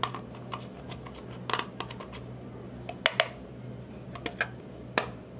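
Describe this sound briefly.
Irregular sharp clicks and taps of a metal tool scraping and prying pressed eyeshadow out of a plastic palette, mixed with the plastic palette case and lid clicking as they are handled.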